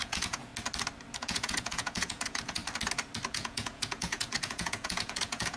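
Rapid, irregular clicking, many clicks a second, which stops abruptly just before the end.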